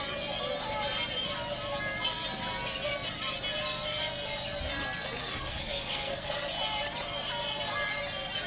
London, sunday morning, market on Middlesex Street, market stall selling toys with sound
City of London, UK, 3 October 2010, 11:00